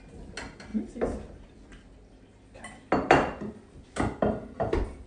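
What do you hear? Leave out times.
A utensil knocking and clinking against a cooking pot and dishes in a scattered run of sharp knocks.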